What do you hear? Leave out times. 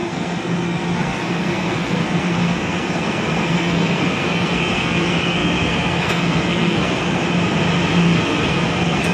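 Taiwan Railways Puyuma Express, a TEMU2000 tilting electric multiple unit, pulling out of an underground platform, its running noise growing louder as it gathers speed. A steady low hum runs under the rumble, with a few faint clicks.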